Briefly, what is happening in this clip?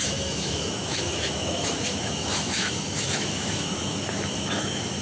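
Crickets chirring steadily.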